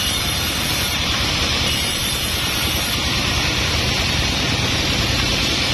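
Sawmill band saw running, a steady noisy whir with a low hum underneath that does not let up.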